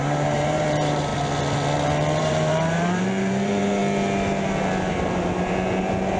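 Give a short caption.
Arctic Cat Jag 440 snowmobile's two-stroke engine running under way.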